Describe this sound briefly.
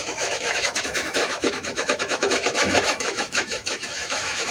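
Badger-hair shaving brush being worked in quick back-and-forth strokes over a lathered, stubbled face, giving a soft, fast, scratchy rubbing.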